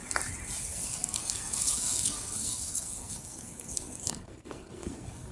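Tall dry grass rustling and crackling as a cat pushes through it, a high hiss full of small snaps and ticks that is busiest about one and a half to two and a half seconds in and dies down near the end.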